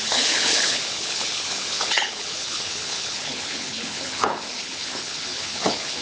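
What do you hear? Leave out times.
Tilapia frying in hot oil in a pan, a steady loud sizzle as the fish are turned with chopsticks.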